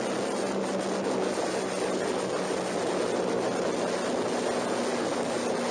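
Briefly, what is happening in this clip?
Honda NC700's parallel-twin engine running steadily as the motorcycle cruises along the expressway, with wind rushing over the microphone.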